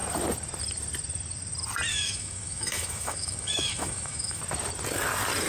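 Outdoor insect drone: a steady high-pitched trill that does not change, with a few short chirps over it. Two sharp clicks, about one and a half and two and a half seconds in, are the loudest sounds.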